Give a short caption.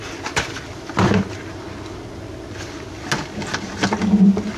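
Sharp knocks and clicks of objects being handled on a countertop.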